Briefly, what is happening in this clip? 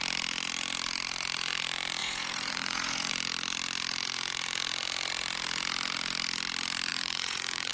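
Ryobi cordless impact wrench hammering steadily without a break, screwing a double-disc, 30-inch mobile home ground anchor down into gravel through an adapter.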